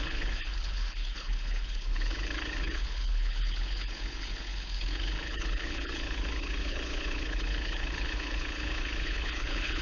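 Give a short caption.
Kart engine heard from on board, running under load.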